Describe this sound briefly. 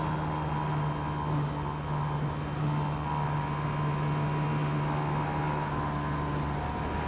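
Multiplex FunCub RC plane's electric motor and propeller running at steady cruise throttle, picked up close by the camera on the wing with wind rushing past.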